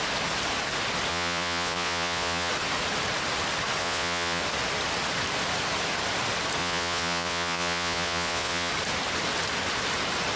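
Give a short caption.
Steady rainfall, an even hiss of rain on surfaces that does not let up.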